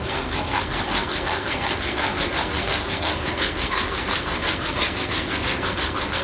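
Palms rubbing up and down over the face, a faint, even swishing of quick strokes, several a second.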